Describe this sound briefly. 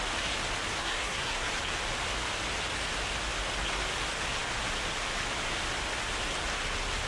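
Steady rain, a soft even hiss.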